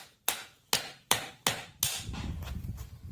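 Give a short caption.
Ball peen hammer peening over a steel rivet on a sickle bar cutter section against a makeshift anvil.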